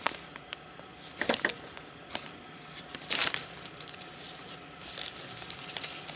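Clear plastic bags holding artist trading cards crinkling and rustling as they are handled and set down on a pile of other bagged cards, in short scattered bursts, the loudest about three and a half seconds in.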